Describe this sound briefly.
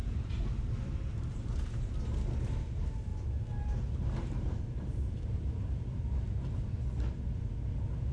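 Steady low rumble of a moving passenger train heard from inside the coach: wheels running on the rails and the coach's running noise.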